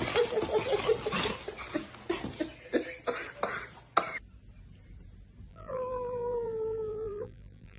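A rapid, irregular run of slaps and claps as a person's hands meet the paws of a jumping dog. After a short pause, a calico cat gives one long meow of about a second and a half, falling slightly in pitch.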